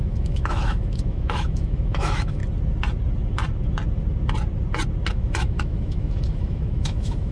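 Steady low rumble of the moving truck cab, with a scatter of light clicks and taps as a fork scrapes chopped red onion off a plastic cutting board into the rice cooker's metal pot.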